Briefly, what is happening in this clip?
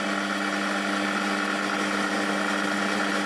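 Small metal lathe running steadily, a low hum with a higher steady whine, while the tool takes a facing cut across a slug of home-cast aluminium.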